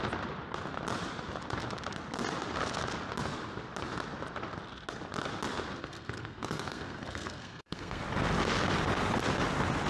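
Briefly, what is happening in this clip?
Many fireworks and firecrackers going off across a city.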